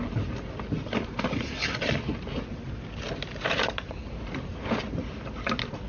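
Papers, cards and small items being handled on a cluttered office desk: irregular rustling and light clicks, with a couple of sharper knocks about three and a half seconds in.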